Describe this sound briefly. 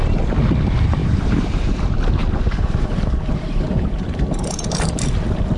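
Heavy wind blowing across the microphone on a boat at sea.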